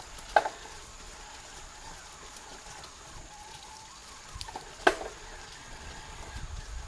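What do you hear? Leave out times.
A mountain bike riding along a trail.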